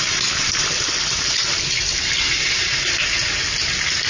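Bacon strips sizzling in a frying pan: a steady hiss with scattered crackles and pops.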